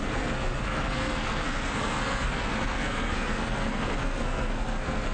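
Steady rumbling din of a parking garage, traffic-like noise with a faint steady hum through it.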